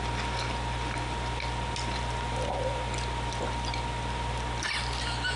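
A person chewing a mouthful of food, with soft wet mouth sounds and a few small clicks, and a louder smack of the lips about five seconds in. A faint steady electrical hum lies underneath.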